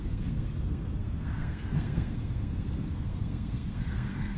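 Steady, uneven low rumble of wind buffeting the microphone.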